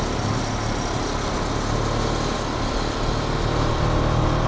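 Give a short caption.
A vehicle's engine running steadily on the move, with an even hiss of road noise.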